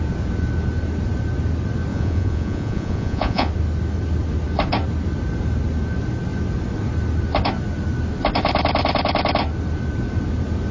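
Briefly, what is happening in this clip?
Foley vending-machine sounds over a steady low machine hum with a faint high whine.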